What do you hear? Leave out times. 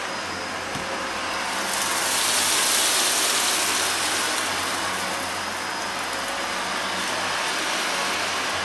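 Shark Anti Hair Wrap Powered Lift-Away upright vacuum cleaner running steadily while it is pushed back and forth over carpet, picking up scattered debris.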